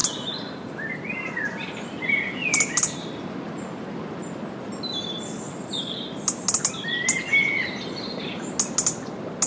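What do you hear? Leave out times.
Birds chirping and trilling in short phrases, with sharp clicking notes now and then, over a steady low background hiss, like a dawn chorus.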